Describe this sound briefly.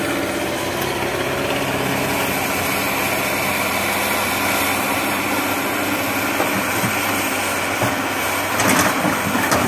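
Sany SY215C crawler excavator's diesel engine running under hydraulic load while it digs and swings a bucket of wet clay, its pitch rising and falling as it works. Short knocks and clunks come at times.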